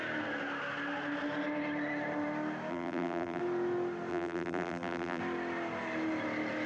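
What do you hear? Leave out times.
Car engines held at high revs during burnouts, with the spinning rear tyres squealing on the pavement.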